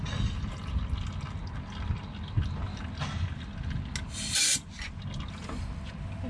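Water splashing and trickling as a part from the truck's hydraulic oil tank is rinsed, over a steady low rumble. About four and a half seconds in there is one short, loud hiss.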